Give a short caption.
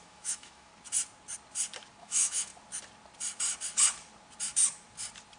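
Felt-tip marker pen scratching across a white surface as words are hand-lettered, in short quick strokes at an uneven pace. A faint steady hum lies underneath.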